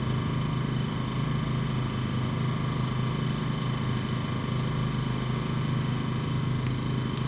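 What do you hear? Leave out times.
An engine running steadily, an even drone that holds the same pitch and level throughout.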